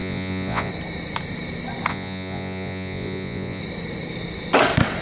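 Crickets chirping steadily, with a few faint ticks early on and, near the end, two short loud rustling bursts in quick succession.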